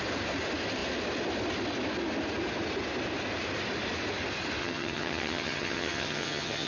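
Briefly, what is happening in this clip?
Freight train of tank cars rolling past close by.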